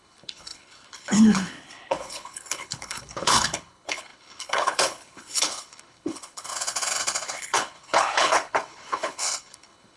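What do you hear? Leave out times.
Paper being cut with scissors and handled: short scattered snips and rustles with quiet pauses between them.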